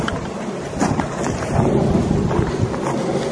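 Wind rumbling unevenly on the camera microphone, with a few faint clicks.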